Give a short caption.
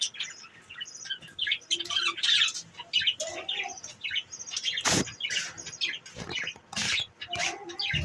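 A flock of budgerigars chirping and chattering: a dense, overlapping run of short chirps and warbling calls.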